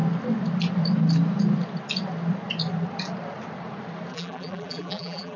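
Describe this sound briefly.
Close-up eating sounds: wet lip smacks and chewing, and fingers mixing and squishing rice and curry on steel plates, as scattered soft clicks.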